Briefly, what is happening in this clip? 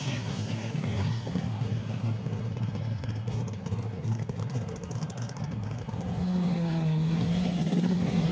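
Turbocharged diesel engines of light super stock pulling tractors, held at high rpm as a loud steady drone.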